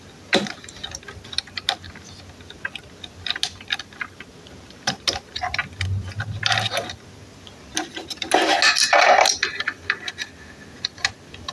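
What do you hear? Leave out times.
Small plastic clicks and taps of a battery-powered toy train's plastic chassis, battery and body parts being handled and fitted together.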